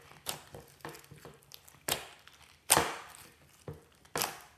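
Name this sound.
slime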